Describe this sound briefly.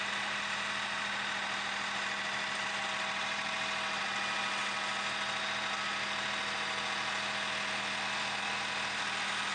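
Kioti CK-series compact tractor's diesel engine running steadily at an even idle. It keeps running while the operator stands up out of the seat, because the seat safety switch has been bypassed.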